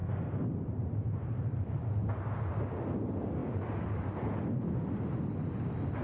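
Seismometer recording of the magnitude 7.2 Mozambique earthquake of 2006, converted to audio: a loud, continuous deep rumble with a rushing noise that swells about two seconds in, and a faint steady high tone above it.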